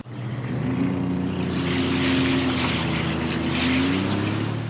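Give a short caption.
Sea-Doo personal watercraft engine, heard from the rider's seat.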